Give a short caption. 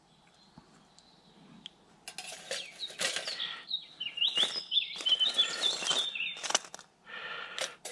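Songbirds singing in short warbling phrases, with scattered light metallic clinks as the billycan is lifted off the steel Firebox stove with tongs and the charcoal inside is handled.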